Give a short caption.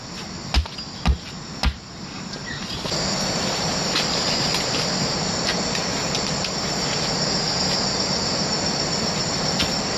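A steady high insect chorus of jungle cicadas or crickets.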